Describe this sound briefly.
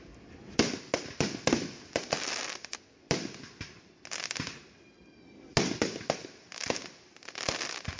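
Aerial firework shells bursting in quick succession: loud, sharp bangs one after another, with crackling between them.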